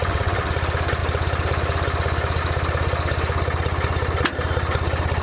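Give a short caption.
Tractor engine idling steadily with an even rapid pulse.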